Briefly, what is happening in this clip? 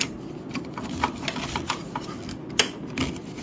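Hand screwdriver working machine screws out of a NAS's sheet-metal back plate: scattered, irregular small clicks and scrapes of the metal bit on the screw heads and chassis, over a faint steady low hum.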